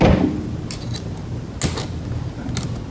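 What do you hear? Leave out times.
Light metal clicks and clinks from the two-piece rocker arm of a Ford flathead fuel pump being handled and fitted together by hand. There are three or four separate clicks.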